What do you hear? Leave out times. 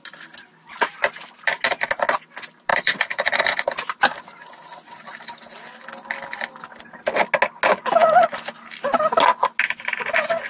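Hand screwdriver working screws out of a transformer's mounting feet on a wooden board, with irregular clicks and the metallic clinking of loose screws, washers and the screwdriver shaft against metal.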